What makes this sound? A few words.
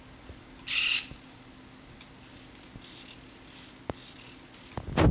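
servo motor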